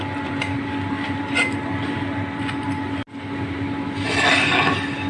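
A brief scrape, about four seconds in, as a cut wedge of baked sandwich is dragged across a wooden cutting board, followed by a sharp click. A steady low hum runs underneath.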